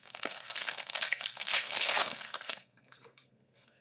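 Foil wrapper of an Upper Deck Trilogy hockey card pack crinkling in the hands as the pack is opened, for almost three seconds, then stops.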